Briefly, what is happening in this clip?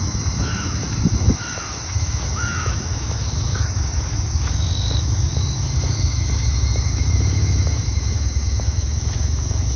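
Steady, high-pitched chorus of cicadas shrilling.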